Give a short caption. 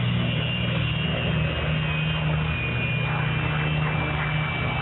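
Jet fighters' engines, F-86 Sabre and MiG-15, running as the planes taxi: a steady high turbine whine over a low droning hum. It comes as a string of short clips that cut off abruptly, the first of them a broad rushing noise.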